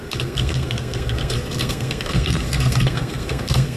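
Typing on a computer keyboard: a quick, uneven run of key clicks, with one louder keystroke near the end.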